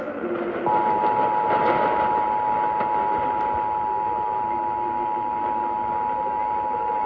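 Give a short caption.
AM radio loudspeaker playing an Emergency Alert System test.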